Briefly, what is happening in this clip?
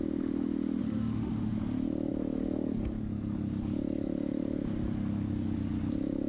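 WPB 190 Beast pit bike's 190cc single-cylinder engine running under way, heard from on the bike, its note climbing and dropping again and again as the throttle is opened and closed.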